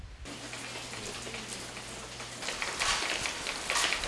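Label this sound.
rain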